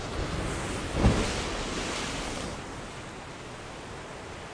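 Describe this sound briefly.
Sea surf washing on the shore with some wind on the microphone.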